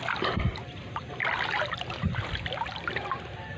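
Water trickling and splashing off a gill net as it is hauled up out of the water, with a few dull knocks.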